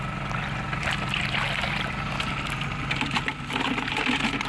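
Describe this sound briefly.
Shallow seawater splashing and sloshing as people wade and reach into it.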